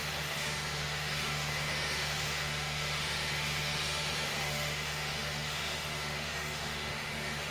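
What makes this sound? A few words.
tractor engine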